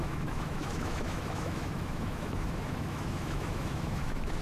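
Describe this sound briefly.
Wind buffeting the microphone: a loud, gusting low rumble that rises and falls throughout.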